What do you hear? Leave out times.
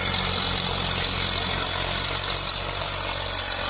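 Swaraj 744 FE tractor's three-cylinder diesel engine working under load as it hauls a loaded trailer up out of mud.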